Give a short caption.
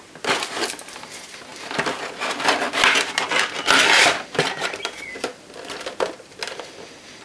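Clear plastic blister packaging crinkling and crackling as it is handled and pried apart by hand to free a plastic airliner model.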